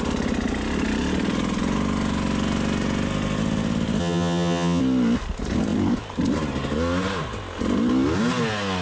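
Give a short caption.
Enduro dirt bike engine running steadily.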